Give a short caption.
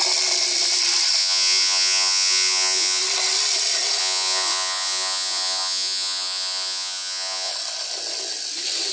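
Small electric motor and gearing of an H0f-scale Schöma field-railway diesel locomotive model whirring as it runs along the track with its wagons.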